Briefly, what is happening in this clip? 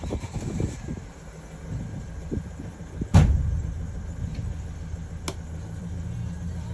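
Knocks and handling noise as the camera is set down.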